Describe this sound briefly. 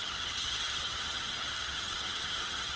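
Steady hiss of rushing water in a river gorge.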